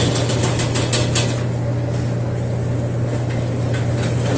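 Metal oven rack pulled out on its slider shelf: a quick run of light metallic clicks and rattles in the first second or so, over a steady low hum.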